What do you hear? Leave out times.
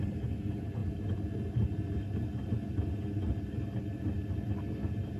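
Electrolux EWC1050 front-loading washing machine running a hot 90°C cotton wash: the drum turns with a steady motor hum and churning noise.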